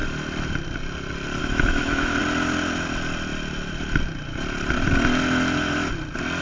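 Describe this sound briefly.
Dirt bike engine running under way, its pitch rising and falling as the throttle is worked.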